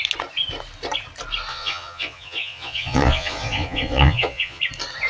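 Light metallic clicks and taps of a line wrench on the brake line fittings of a master cylinder as they are worked loose, with one louder knock about three seconds in.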